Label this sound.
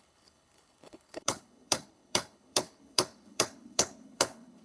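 hand tool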